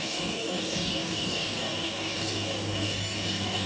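Single-engine turboprop utility plane running on the ground as it taxis on a dirt strip: a steady engine and propeller noise with a high whine over a low hum, holding one level.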